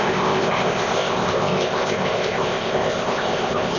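Dry ice bubbling in a sink of water under a running hot tap, a steady rushing, bubbling noise as the CO2 sublimates into fog.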